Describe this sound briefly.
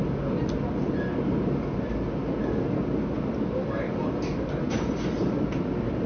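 Steady rumble and rattle of a moving passenger train, heard from inside the car, with a few faint clicks.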